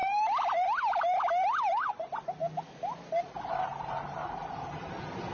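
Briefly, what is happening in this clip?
Police car siren cutting in suddenly and cycling through quick chirps, a rapid pulsing tone, and repeated rising-and-falling sweeps.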